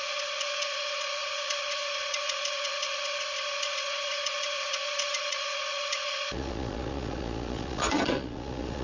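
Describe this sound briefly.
Sped-up, pitch-raised sound of an open-end wrench turning the press bolt of a crank sprocket puller: a steady high hum with many quick, irregular clicks and clinks.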